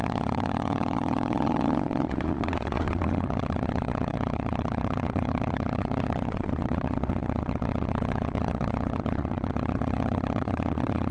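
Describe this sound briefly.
Harley-Davidson Forty-Eight's 1200 cc V-twin running through a Vance & Hines aftermarket exhaust while riding.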